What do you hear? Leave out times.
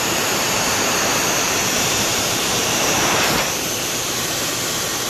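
Horizontal milling machine running and cutting into a Tesla battery module, a loud steady noise.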